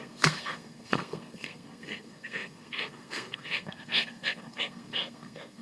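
Corgi puppies panting in quick, short breaths, about two or three a second, as they play-wrestle right against the microphone.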